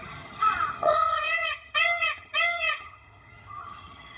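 Indian peafowl (peacock) giving its loud call: a short lead-in note, then three loud calls in quick succession, each arching up and down in pitch. A short sharp click follows near the end.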